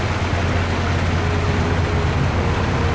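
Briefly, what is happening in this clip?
Water rushing through the upper gate paddles of a canal lock as the lock fills, a steady even rush.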